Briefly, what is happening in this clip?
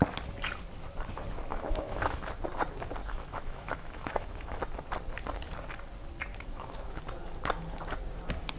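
A person eating rice and curry by hand: wet chewing and lip-smacking close to the microphone, with many short clicks, while fingers mix rice on a metal plate.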